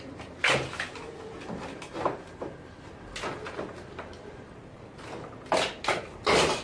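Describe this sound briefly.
Hammer and pry bar knocking and prying at old wooden tongue-and-groove ceiling boards, with irregular sharp knocks and cracks of wood as the boards break loose. The boards are rotten and termite-eaten.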